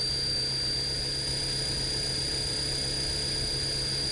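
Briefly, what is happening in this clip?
Radio-controlled copter's motors and propellers running steadily in flight, heard up close through its onboard camera.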